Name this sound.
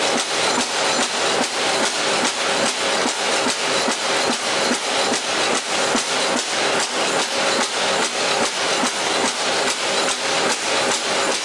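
power hammer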